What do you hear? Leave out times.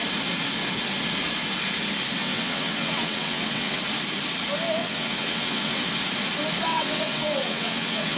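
BR Standard Class 4MT 2-6-0 steam locomotive 76079 standing with steam hissing steadily and loudly.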